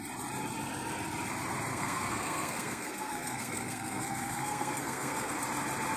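Truck engine running steadily, with a thin whine that drifts slightly in pitch; it starts abruptly.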